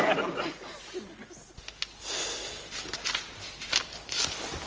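Studio audience laughter dying away in the first half-second, then soft rustling with a few light clicks.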